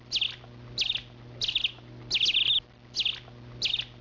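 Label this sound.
bird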